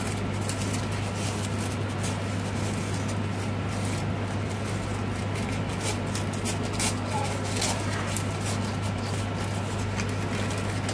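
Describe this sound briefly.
Crepe paper rustling and crinkling as it is cut with scissors and shaped by hand, with scattered small clicks, over a steady low hum.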